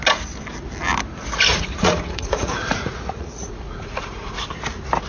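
A few scattered sharp clicks and knocks as the folded e-Twow S2 electric scooter is handled, its rear fender pushed down to release the stem from the folding clip.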